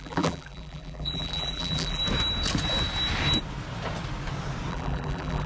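A couple of sharp knocks from handling a wooden cabin locker, then steady wind and waves rushing past a sailboat in rough seas. A steady high-pitched tone sounds for about two seconds.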